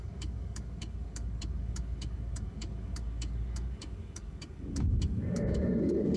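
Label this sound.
vehicle engine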